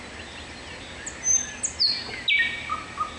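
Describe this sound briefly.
A songbird singing a continual string of short, varied phrases.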